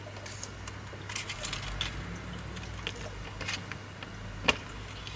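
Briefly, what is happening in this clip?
Laser-cut acrylic enclosure panels clicking and tapping against each other and the base as they are slotted together around a circuit board: scattered sharp clicks.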